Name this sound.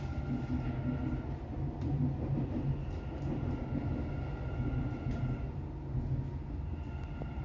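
metro train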